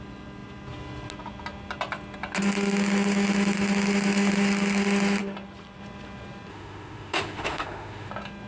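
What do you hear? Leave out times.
Stick (electrode) arc welding on steel: a few sharp ticks as the rod is touched to the work.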